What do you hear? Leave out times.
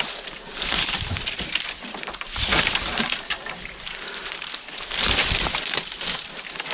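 Footsteps through dry leaves and brush on a steep slope, with twigs crackling and snapping underfoot in irregular bursts.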